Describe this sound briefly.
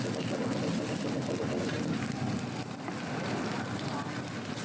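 Food sizzling and frying in a wok over a gas burner as it is stirred with a steel ladle. A steady hiss that swells and eases, with a few sharp clinks of metal on the wok.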